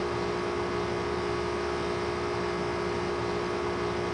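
Steady electrical-sounding hum with a few held tones over an even hiss, unchanging throughout.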